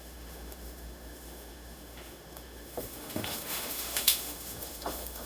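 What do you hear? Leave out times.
A silicone spatula stirring hot sugar-candy syrup in a small saucepan: faint liquid swishing.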